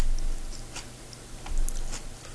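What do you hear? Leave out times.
Close-up chewing and wet mouth sounds of a person eating thick perilla-seed kalguksu noodles.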